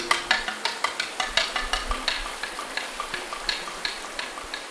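Turning chisel cutting a wooden spindle on a lathe: a rapid, irregular clicking and scraping that gradually fades out.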